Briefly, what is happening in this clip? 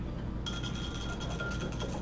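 Wire whisk beating heavy cream in a glass measuring cup.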